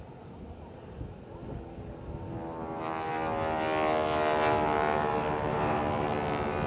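De Havilland Tiger Moth biplane flying past, its Gipsy Major piston engine and propeller droning. The engine note is faint at first, then grows loud about three seconds in as the plane comes closer, and stays loud.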